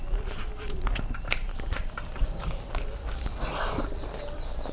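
Close-miked chewing of a mouthful of rice and curry, full of small wet mouth clicks, while fingers squish and mix food on a steel plate.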